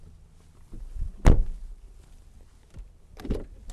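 The rear door of a 2023 Volvo XC40 being shut with one heavy thump about one and a half seconds in, then latch clicks and knocks near the end as the front door is opened.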